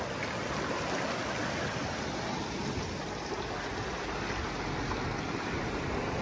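Swollen river in flood rushing through under a road bridge: a steady, turbulent rush of fast water.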